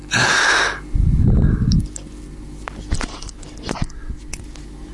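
A short hiss and a low rumble, then a few sharp computer mouse clicks spread over the next couple of seconds.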